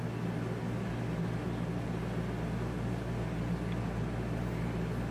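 Room air conditioner running: a steady, noisy low hum with an even hiss.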